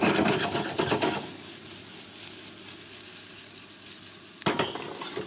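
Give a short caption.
Diced onions and vegetables frying in a skillet on a propane camp grill-stove, sizzling steadily.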